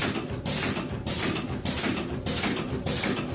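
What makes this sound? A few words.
forming machine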